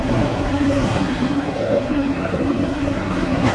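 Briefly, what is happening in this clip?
Auto rack freight cars rolling past at close range: a loud, steady rumble of steel wheels on rail with clickety-clack over the joints. A steady droning tone runs underneath, and a few sharp metallic clanks or squeals come through now and then.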